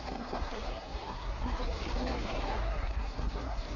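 Wind rumbling on the phone microphone over the lapping of shallow, choppy lake water around the waders' legs.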